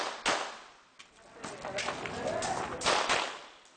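Pistol shots fired by a competitor during a practical shooting stage, unevenly spaced, each sharp crack trailing off in a short echo. The loudest are one about half a second in and a quick pair about three seconds in.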